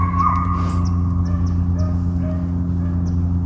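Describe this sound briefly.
Hunting hounds baying on a deer's trail.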